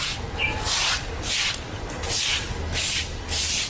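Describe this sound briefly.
Stick broom of thin palm-leaf ribs sweeping shallow floodwater across a concrete floor.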